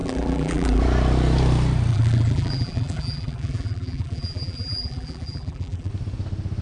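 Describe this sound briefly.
Wind rumbling on the microphone while riding a bicycle over asphalt, with tyre noise and a few small clicks and rattles.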